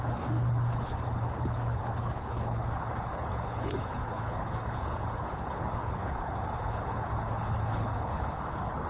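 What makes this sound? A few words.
golf club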